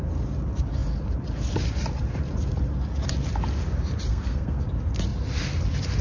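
Rustling of chilli plant leaves and stems as gloved hands pick chillies, with a few brief scratchy crackles, over a steady low rumble.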